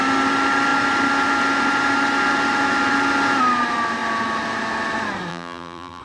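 Countertop blender motor running at full speed, puréeing chopped carrot with liquid into a creamy dressing. Its whine steps up in pitch at the start, drops a little about three and a half seconds in, then falls away as the blender is switched off and spins down about five seconds in.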